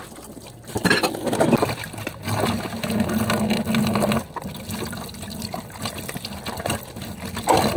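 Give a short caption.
Kitchen tap running into the sink while a plate is washed by hand under the stream: water splashing off the plate and hands, louder in several surges, with a few short knocks.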